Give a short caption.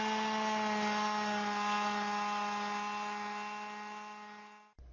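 Porter-Cable model 380 quarter-sheet palm orbital sander running steadily against a weathered wooden deck rail, a constant hum with the rasp of sandpaper on wood.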